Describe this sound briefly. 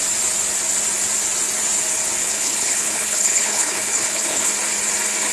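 ORPAT mixer grinder's motor running steadily with a high whine as its steel jar grinds a dry ingredient to a fine powder.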